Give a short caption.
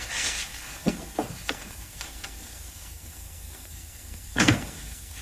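A door being handled and opened: a few light knocks and clicks.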